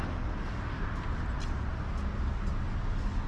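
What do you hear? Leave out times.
Steady city road traffic noise, a low rumble of passing cars and trucks.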